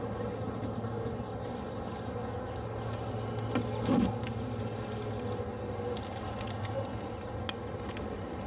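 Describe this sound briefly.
Package honeybees in an open hive box buzzing steadily as a low hum.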